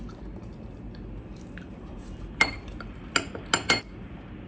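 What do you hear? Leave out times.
Eating sounds: a spoon clinking against glass bowls of sauce and chewing.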